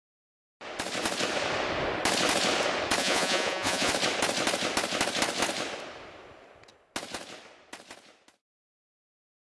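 Kalashnikov (AK) rifle firing a fast string of shots, about five a second for several seconds, the reports running together and then dying away, with two more separate sharp reports near the end.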